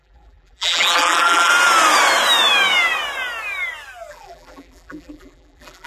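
Makita 18V cordless trim router switched on with no bit load, whining up to speed for about a second, then switched off and winding down slowly, its pitch falling over a few seconds. The long spin-down means it has no electric brake.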